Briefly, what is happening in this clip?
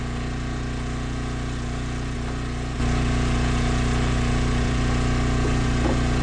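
An engine idling steadily.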